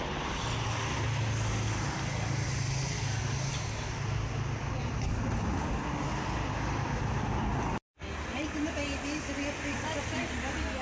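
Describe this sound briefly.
Street traffic.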